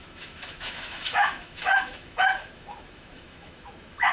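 Small dog barking in short, high yaps: three about half a second apart after about a second, then two more near the end.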